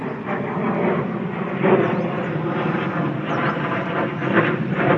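Steady drone of heavy diesel machinery working in the rail yard, an even engine noise with no distinct knocks or bangs.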